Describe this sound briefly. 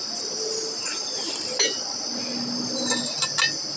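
A steady high insect drone from crickets in the woods, over scattered knocks and scrapes as rocks are set down on the leaf litter.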